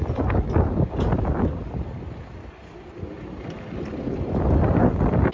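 Wind buffeting a phone microphone in loud, rumbling gusts: one spell of about a second and a half early on, a lull, then a second spell near the end.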